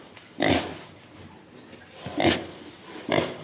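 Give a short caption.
Pig grunting: many short calls in an uneven series.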